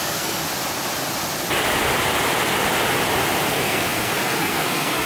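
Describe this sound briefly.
Waterfall and creek water rushing over layered rock ledges, a steady hiss.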